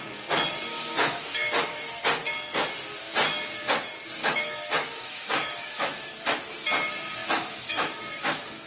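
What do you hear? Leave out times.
Steam locomotive's exhaust chuffing as it gets under way.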